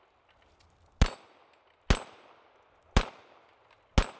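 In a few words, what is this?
pistol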